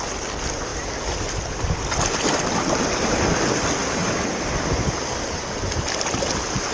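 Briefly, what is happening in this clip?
Wind buffeting the microphone in gusts over the steady wash of sea waves.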